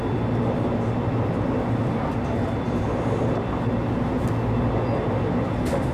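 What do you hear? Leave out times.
Steady running noise heard inside a limited express electric train at speed: a continuous low rumble of wheels on rail with faint steady hums and a few faint clicks.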